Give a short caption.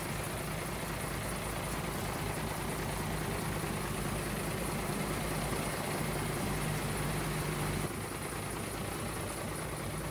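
Heavy dump truck's diesel engine running steadily.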